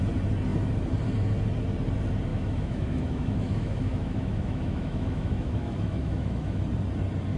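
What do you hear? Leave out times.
Fendt 1050 tractor's 12.4-litre MAN turbocharged six-cylinder engine running steadily under load, heard from inside the cab as an even low hum and rumble.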